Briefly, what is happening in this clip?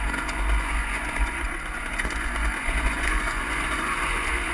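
Honda CR250 two-stroke dirt bike engine heard from the rider's helmet, its pitch rising and falling with the throttle while riding a rocky trail.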